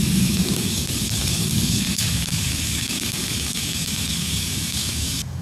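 Bonfire of dry branches and twigs burning, with a steady hiss and frequent sharp crackles and pops. Near the end the hiss drops away, leaving a few scattered crackles.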